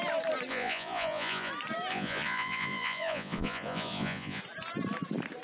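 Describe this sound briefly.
Rugby players and sideline spectators shouting and calling across an open field, many voices overlapping.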